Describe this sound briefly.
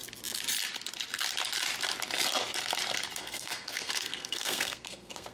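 A foil Pokémon trading-card booster pack wrapper being torn open and crinkled by hand.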